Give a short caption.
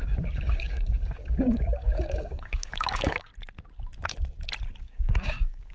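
River water heard underwater through a GoPro's waterproof housing: muffled rushing and gurgling with a low rumble.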